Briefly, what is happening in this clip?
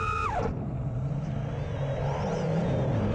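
Onboard audio of a 5-inch FPV quadcopter's brushless motors (1700kv Emax Eco II on 6S) whining, the pitch wavering with the throttle.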